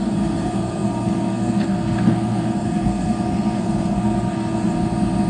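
A steady background hum with a few constant tones, and a couple of faint light clicks about one and a half seconds in.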